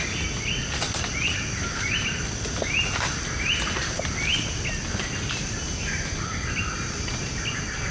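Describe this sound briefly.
Forest ambience of birds and insects.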